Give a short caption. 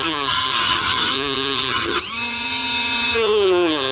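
Small high-speed rotary tool fitted with a felt polishing wheel, running as the wheel buffs a steel knife blade.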